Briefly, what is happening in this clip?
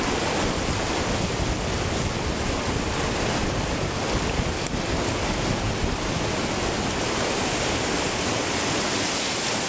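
Whitewater rapid rushing over boulders, a steady, unbroken roar of churning water.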